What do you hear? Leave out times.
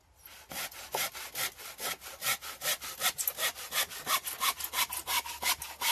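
Handsaw cutting through a wooden pallet plank with fast, even back-and-forth strokes.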